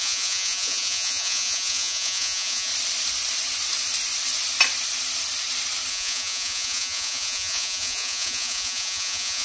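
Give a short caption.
Hot cooking oil sizzling steadily in a frying pan.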